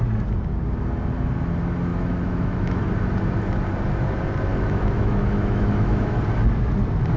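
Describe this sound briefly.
Renault Mégane R26's turbocharged four-cylinder engine pulling hard at high speed, heard from inside the cabin.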